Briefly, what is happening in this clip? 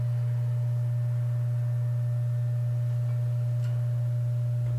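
A steady low-pitched hum, one unchanging tone.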